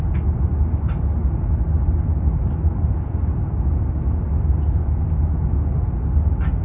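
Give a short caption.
Steady low rumble of a Hokuriku Shinkansen E7/W7-series train heard from inside the passenger car while it runs along the line. A few faint light clicks come now and then.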